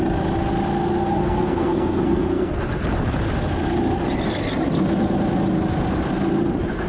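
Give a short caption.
Rental go-kart engine heard from on board a Birel N35, running under load around the track.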